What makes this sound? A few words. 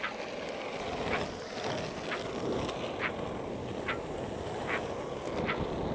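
skateboard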